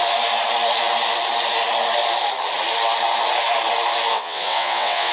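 Greenworks 80 V cordless pressure washer running under load, its electric motor and pump whining steadily under the hiss of the high-pressure water jet hitting vinyl siding. The motor briefly dips in pitch and level twice, about two and four seconds in, and picks straight back up.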